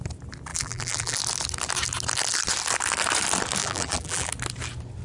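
Foil wrapper of a 1999 Donruss football card pack crinkling and tearing as it is ripped open by hand. The dense crackle starts about a second in and stops after about three seconds.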